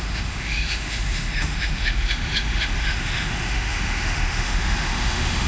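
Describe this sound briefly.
Great Western Railway Turbo diesel multiple unit running past along a station platform: a steady low diesel engine drone with wheel and rail noise.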